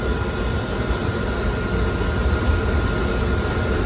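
Automatic ramen-cooking machine boiling instant noodles in a paper bowl: a steady rumbling bubble of boiling water with a thin steady whine from the machine.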